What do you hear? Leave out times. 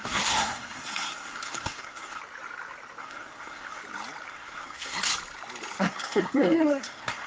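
An African elephant splashing water with its trunk in a shallow waterhole.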